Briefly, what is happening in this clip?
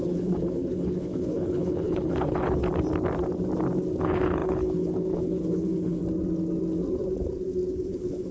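Wind on the microphone of a camera riding on a moving e-bike: a steady low rumble with a droning hum that shifts slightly in pitch, broken by a few brief dropouts.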